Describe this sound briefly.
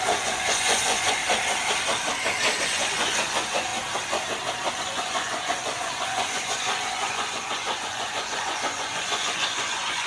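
BR Standard Class 8 steam locomotive 71000 Duke of Gloucester, a three-cylinder Pacific, pulling a train away: its exhaust beats come quickly and evenly and slowly fade as it draws off.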